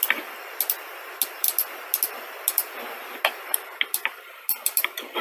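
Computer mouse clicking at an irregular pace, some clicks in quick pairs, over a faint steady hiss.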